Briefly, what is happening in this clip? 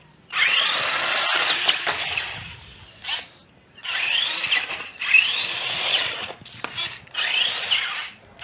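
Electric drive motors and gearboxes of a 1:16 four-wheel-drive twin-sided stunt RC car whining in short bursts as it is driven, the pitch rising and falling with each burst.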